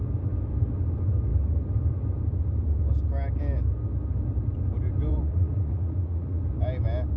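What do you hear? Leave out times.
Steady low road and engine rumble inside a moving car's cabin, broken by a few short bursts of a man's voice.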